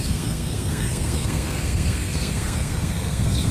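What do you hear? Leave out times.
Outdoor ambience: a steady low rumble with scattered short bird chirps.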